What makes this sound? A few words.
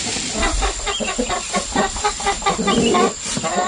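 chicken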